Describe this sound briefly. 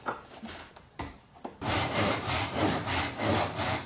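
Hand saw crosscutting hard maple in quick, even strokes, taking the half pins off a dovetail.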